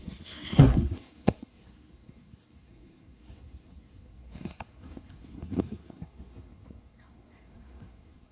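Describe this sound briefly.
Handling noise.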